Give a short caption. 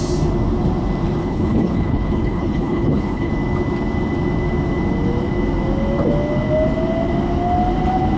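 Cabin of a Class 378 electric multiple unit: traction motors whining and rising in pitch as the train picks up speed, over a steady rumble of wheels on rail.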